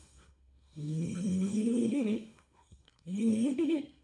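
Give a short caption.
Large dog making three drawn-out, low grumbling moans.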